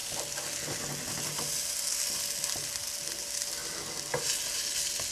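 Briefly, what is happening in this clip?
Chickpea-flour omelet frying in a ceramic frying pan over a gas flame, with a steady sizzle while a plastic slotted spatula scrapes and pushes it to fold it over. Two sharp knocks of the spatula against the pan come late on.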